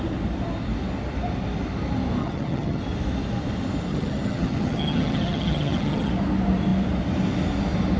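Shinkansen 500 series train approaching the station: a steady rumble that grows slowly louder as it nears.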